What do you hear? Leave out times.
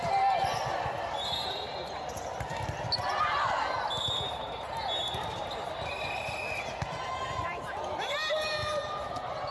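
Volleyballs being hit and bouncing on an indoor court in a large reverberant hall, with players' shouts and background voices from around the courts.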